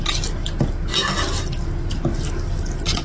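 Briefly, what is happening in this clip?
Metal spoon scraping and clinking against a plate while scooping up fried flat rice noodles: a dozen or so short, irregular clinks over a steady low hum.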